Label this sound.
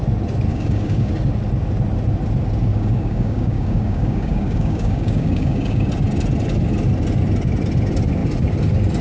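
diesel locomotive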